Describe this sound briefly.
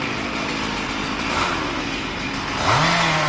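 A crane truck's engine runs steadily.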